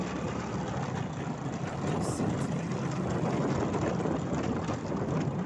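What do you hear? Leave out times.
Motor scooter engine running steadily under way on a rough dirt track, with wind and road noise and a few brief knocks.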